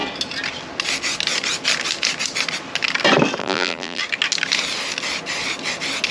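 Aerosol spray-paint can sprayed in many short, quick bursts of hiss, with a louder burst about three seconds in.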